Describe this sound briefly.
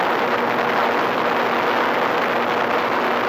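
Electric motor and propeller of an FPV Raptor model plane running steadily in flight: a steady hum over the rush of air past the onboard camera.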